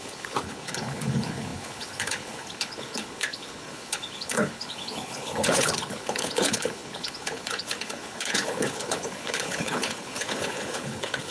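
A kayak hull knocking and scraping as it is dragged up onto an aluminium ladder, in scattered short knocks. The two loudest come about four and a half and six seconds in.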